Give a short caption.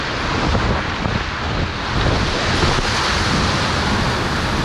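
Steady roar of whitewater rapids heard from inside a kayak running them, with waves crashing over the boat and water splashing onto the microphone.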